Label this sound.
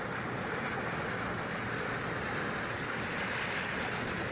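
waves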